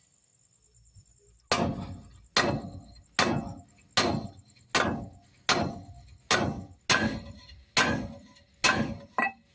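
Heavy hammer blows driving a new stud bolt into a Howo dump truck's wheel hub, metal on metal with a short ring after each strike. About ten evenly spaced blows, a little more than one a second, start nearly one and a half seconds in and stop near the end. The stud is a tight fit.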